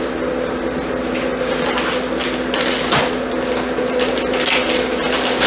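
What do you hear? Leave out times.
Small clear plastic bags crinkling and rustling as they are handled and opened, in a few short bursts.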